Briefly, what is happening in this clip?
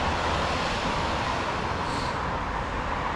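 Steady road traffic noise from passing cars, with a low rumble underneath.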